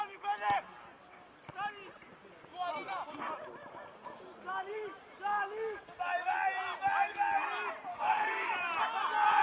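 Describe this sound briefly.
Several voices shouting and calling out in short, indistinct bursts, some overlapping, from the sideline and pitch of a rugby match.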